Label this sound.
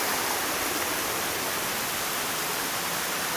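stream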